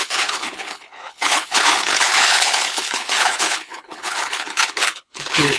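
Latex 260 modelling balloon rubbing against itself and the hands as a pinch twist is pushed into a loop: a dense, scratchy crackle, with short breaks about a second in and near the end.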